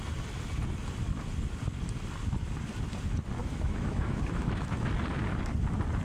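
Wind buffeting the microphone: a loud, uneven low rumble that rises and falls with the gusts.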